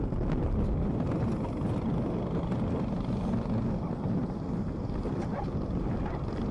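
Snowmobile engine running steadily as it travels over snow, with heavy wind buffeting the microphone.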